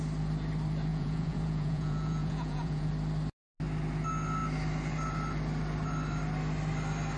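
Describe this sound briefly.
Hitachi ZW310 wheel loader's diesel engine running steadily as it works.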